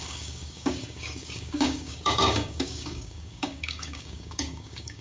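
Water poured from a bowl into a stainless steel pot of rasam, then a steel ladle stirring it and clinking against the pot's side several times.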